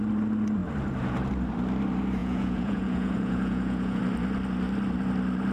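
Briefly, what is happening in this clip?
Bass boat's outboard motor running steadily under way.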